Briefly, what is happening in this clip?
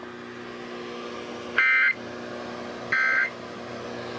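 Emergency Alert System end-of-message data burst played through a stereo's speakers.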